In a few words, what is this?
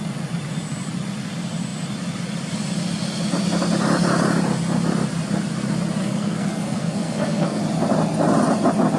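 vehicle engine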